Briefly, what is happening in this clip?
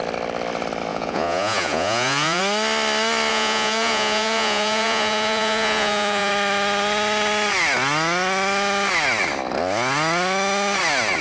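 Gas chainsaw cutting through a rigged tree limb behind its face notch.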